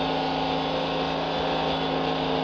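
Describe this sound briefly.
A loud, steady drone with several held tones over a dense hiss.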